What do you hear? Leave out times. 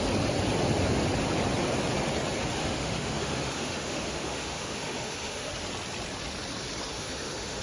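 Sea waves breaking and washing up the shore.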